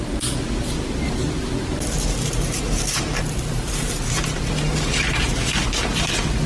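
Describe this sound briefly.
Thin paper wrapping crinkling and rustling as it is handled and unfolded from around a wooden rubber stamp.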